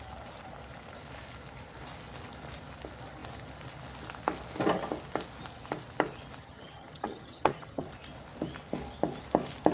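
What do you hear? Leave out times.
Beaten egg sizzling as it fries in an oiled metal wok with sautéed tomato and onion, the sizzle slowly growing quieter.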